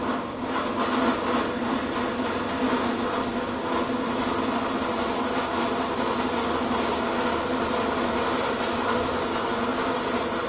Workshop polishing machine
A machine used to polish and machine metal
buff, industrial, machine, machinery, mechanical, metal, polish, polishing, shed, tools, work, workshop